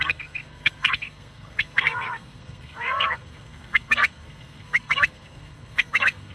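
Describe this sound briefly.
Quail (batair) calling.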